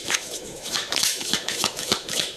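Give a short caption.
A deck of divination cards being shuffled by hand: a quick, irregular run of sharp card clicks and snaps.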